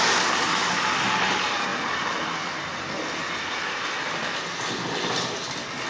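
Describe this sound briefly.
OO-gauge model train running on the layout's track.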